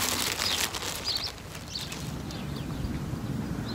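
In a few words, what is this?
handling noise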